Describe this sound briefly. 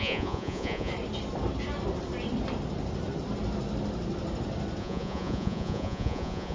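Underground metro station noise: a steady low rumble with a faint hum from escalators and machinery.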